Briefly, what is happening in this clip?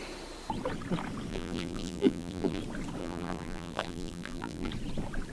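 Water sounds of a canoe being paddled.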